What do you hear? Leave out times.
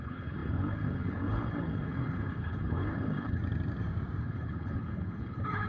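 Motorcycle engines running at low speed in a slow group ride.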